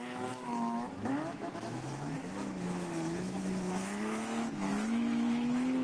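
Engines of several over-1600 cc autocross saloon cars running hard on a dirt track, their pitch rising and falling as the drivers rev, lift and shift, with more than one engine heard at once.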